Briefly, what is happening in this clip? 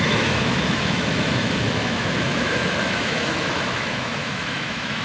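Jet engines of an Airbus A330-202 rolling out along the runway after landing.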